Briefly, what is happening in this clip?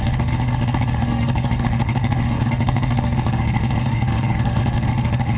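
Johnson FastStrike 150 V6 two-stroke outboard running at a steady speed out of the water, fed by a garden hose on its lower unit.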